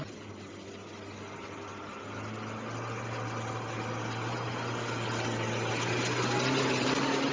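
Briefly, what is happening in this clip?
Engine of an LPD388N-K backhoe loader running with a steady low drone and mechanical clatter.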